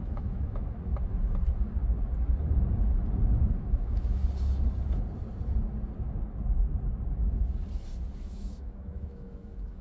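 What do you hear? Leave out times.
Car driving in city traffic, heard from inside.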